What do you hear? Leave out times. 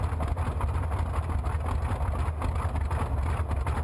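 Radial aircraft engine running on a trailer test stand, its propeller turning.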